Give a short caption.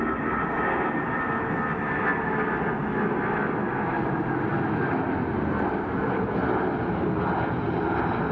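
British Airways Boeing 767 jet engines at takeoff thrust as the airliner climbs out, a loud steady jet noise with a whine that slowly drops in pitch.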